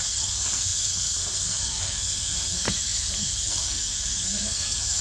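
Steady high-pitched drone of insects in the forest, with a single sharp click about three seconds in.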